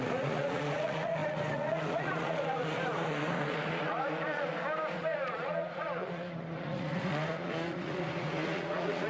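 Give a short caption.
A pack of IMCA sport compact race cars racing on a dirt oval, their four-cylinder engines running hard together, with the pitch rising and falling continuously as the cars accelerate and back off through the turns.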